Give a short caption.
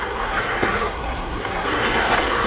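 MN99S 1/12-scale RC Land Rover Defender 90 driving through a shallow, rocky stream: its small electric motor whines while the tyres splash through the water, with several louder splashes.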